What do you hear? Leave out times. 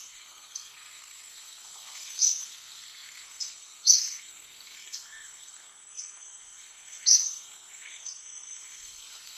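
Forest ambience: a steady, high-pitched insect drone.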